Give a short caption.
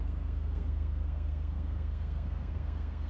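Outdoor road-traffic ambience: a steady low rumble of vehicles, with a few faint clicks.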